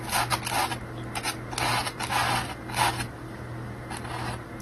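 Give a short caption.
Paintbrush strokes scratching and rubbing on a canvas in short, irregular spells, faint, over a steady low hum.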